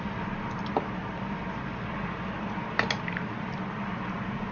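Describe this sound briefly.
Steady hiss of a pot of pork rib and spinach soup simmering on the stove.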